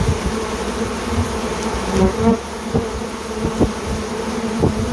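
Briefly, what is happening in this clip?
Dense buzzing of a honeybee swarm pouring out of its wooden hive as the colony leaves with the old queen: a steady, loud hum, with a few short taps now and then.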